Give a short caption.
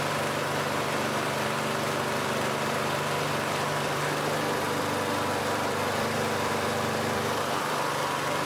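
Briggs & Stratton 35 Classic lawnmower engine pull-started, catching at once and running.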